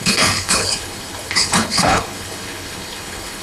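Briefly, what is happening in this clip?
A metal serving utensil clinking and scraping against stainless steel pots and a plate as cooked potatoes are dished up: scattered clinks.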